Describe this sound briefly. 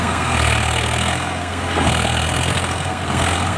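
Swaraj 744 FE tractor's three-cylinder diesel engine running steadily.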